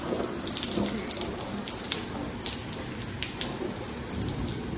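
Heavy rain falling steadily on pavement, with scattered sharp drips ticking through the steady hiss.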